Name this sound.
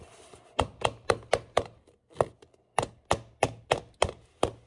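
metal tapping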